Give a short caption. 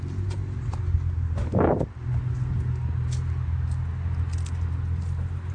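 Car engine running at idle, a steady low hum.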